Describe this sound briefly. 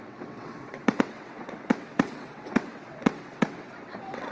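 Aerial fireworks shells bursting in a steady series of sharp bangs.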